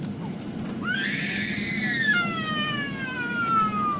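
A small child's long, high-pitched wail that rises sharply about a second in, then slides steadily down in pitch for a few seconds, over the steady drone of an airliner cabin on descent.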